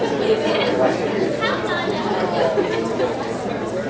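Several people chattering at once, their voices overlapping into a steady hubbub with no single speaker standing out.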